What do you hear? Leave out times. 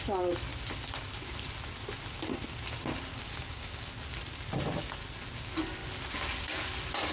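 Tomatoes, garlic, ginger and onion sizzling in a metal wok over a gas flame, with a metal spatula scraping and clinking against the pan as it stirs at irregular moments. The tomatoes are being cooked down until fully soft.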